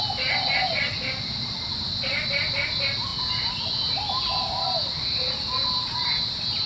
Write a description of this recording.
Early morning, Frogs sound, Bird calls, Aircraft flying through, Bird calls, Zoom H2n MS+XY